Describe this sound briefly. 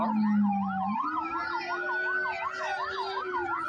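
Emergency-vehicle sirens, switching between a slow wail and a rapid yelp.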